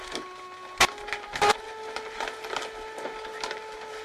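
A folded sheet of paper being opened and handled, with a few sharp crackles, over steady held tones.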